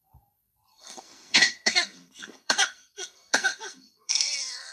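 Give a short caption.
An infant coughing in a run of short, quick coughs.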